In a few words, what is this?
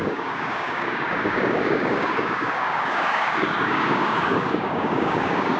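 jet airliner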